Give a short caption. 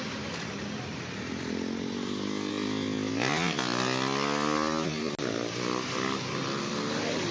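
Honda CBR250R single-cylinder engine pulling away and accelerating through the gears: several rising sweeps in pitch, each broken off by an upshift, settling to a steady pitch at cruising speed. Wind noise on the microphone grows loud as speed builds.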